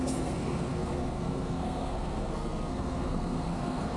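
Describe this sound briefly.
Semi truck's diesel engine running steadily at low speed, heard from inside the day cab as the truck manoeuvres slowly in reverse. A continuous drone with a constant steady tone in it.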